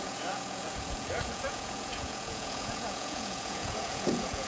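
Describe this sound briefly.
A mobile crane's engine running steadily, with a constant hum.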